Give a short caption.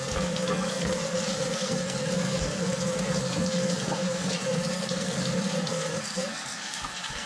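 Water running from a tap into a bathroom sink while hands splash it onto a face, with small splashes and drips.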